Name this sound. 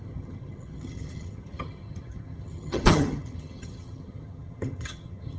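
refrigerator door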